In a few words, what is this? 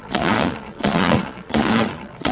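food processor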